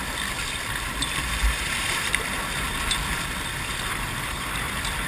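Wind buffeting the microphone over the steady hiss of choppy open water around a boat, with a low bump about one and a half seconds in and a few faint clicks.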